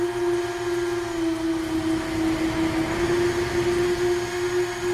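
Tricopter's brushless motors and three-blade propellers whining at a steady pitch in flight, heard from the onboard camera. The motors cut off suddenly near the end as the craft comes down in the grass, with a brief high beep as they stop.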